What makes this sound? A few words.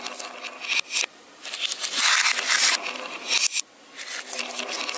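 marbles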